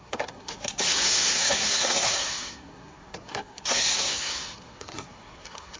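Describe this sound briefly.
Hand screwdriver work on a car's plastic dash trim: scattered sharp clicks and knocks of the tool and trim pieces.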